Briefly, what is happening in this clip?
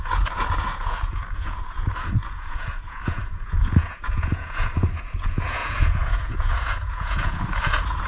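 Skis sliding and scraping over packed snow on a downhill run, with a continuous hiss and occasional sharp knocks. Wind buffets the camera's microphone throughout as a steady low rumble.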